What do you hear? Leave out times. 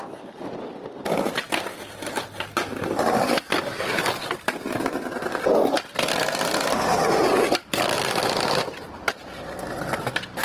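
Skateboard wheels rolling on pavement, with the sharp cracks of tails popping and boards landing, and boards grinding and sliding along concrete and wooden ledges, over several short clips.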